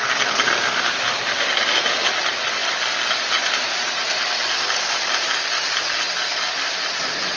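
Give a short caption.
Marx 666 toy steam locomotive running on three-rail tinplate track.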